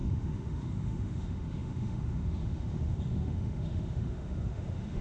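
Steady low outdoor rumble, with a few short, high chirps from birds scattered through it.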